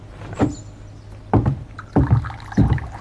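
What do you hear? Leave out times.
Footsteps and dull knocks on a wooden floor as a man crosses a room and sits down at a table.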